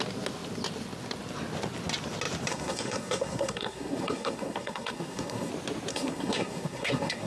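Fine white powder poured from steel tumblers onto a large metal plate: a soft hiss of falling powder with scattered light clinks and taps of the steel cups, some ringing briefly.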